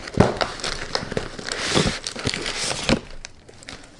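Cardboard box and paper packaging crinkling and crackling as they are pulled apart by hand, with several sharp crackles; it dies down to faint handling after about three seconds.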